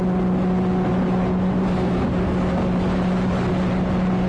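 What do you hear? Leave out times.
Jet ski engine running at steady high revs while planing, over the rush of water spray off the hull.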